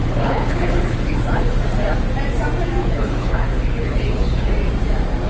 vancouver, granville island, emily carr institute, cafe
students in the evening at the emily carr art institute cafe
soundmap international
social ambiences/ listen to the people - in & outdoor nearfield recordings